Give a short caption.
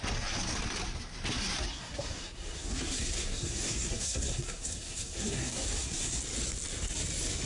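Plastic bags, bubble wrap and paper crinkling and rustling as gloved hands rummage through packing rubbish, with a few knocks and a steady low rumble underneath.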